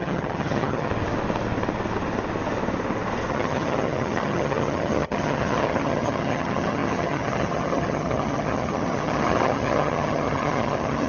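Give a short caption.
Medium firefighting helicopter hovering low overhead while its Bambi bucket dips into the river to fill, its rotor and turbine noise loud and steady.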